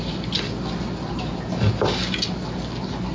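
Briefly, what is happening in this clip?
Kitchen knife cutting raw chicken breast into pieces on a plastic cutting board: a few soft, scattered taps of the blade against the board.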